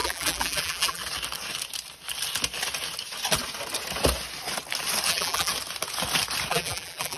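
Foil burrito wrapper crinkling and crackling irregularly as hands peel it open, the red outer foil and silver inner foil pulled back from the tortilla.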